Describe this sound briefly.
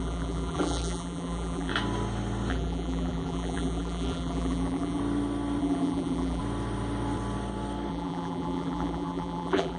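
Case CX55B mini excavator's diesel engine running steadily.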